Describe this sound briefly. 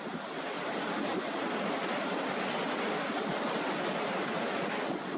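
Steady rushing of wind and harbour water with no distinct tones.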